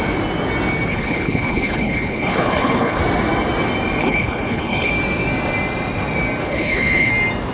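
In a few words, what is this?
train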